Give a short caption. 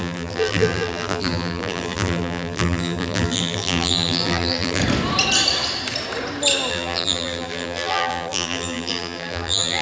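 Basketball bouncing on a hardwood gym floor during a game, with scattered voices of players and onlookers echoing in the gym.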